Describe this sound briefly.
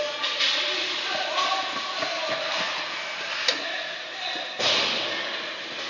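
Youth ice hockey play: sharp knocks of sticks and puck against the ice and boards, several times.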